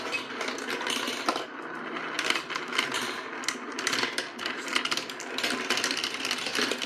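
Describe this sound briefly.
Many marbles rolling and clattering down a marble run: a dense, continuous rattle of small clicks.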